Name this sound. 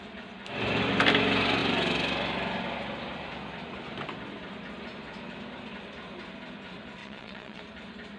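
engine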